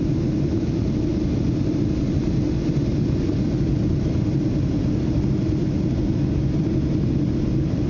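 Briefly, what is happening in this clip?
Steady low drone inside the cabin of a Boeing 737-800 on approach: its CFM56-7B turbofan engines and the airflow over the fuselage, unchanging throughout.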